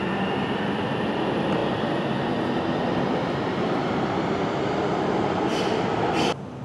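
Sound Transit Link light rail train moving through the station: a steady rush of wheel and motor noise with a faint rising whine, which cuts off abruptly near the end.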